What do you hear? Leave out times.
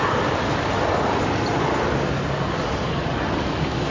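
Boeing 737-900ER's CFM56-7B turbofan engines at takeoff thrust as the jet accelerates along the runway: a steady, broad rush of jet noise.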